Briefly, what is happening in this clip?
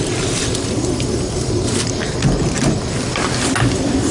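Intermittent knocks and clatter of equipment being handled.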